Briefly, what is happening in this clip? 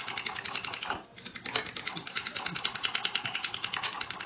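A metal fork beating egg whites in a bowl.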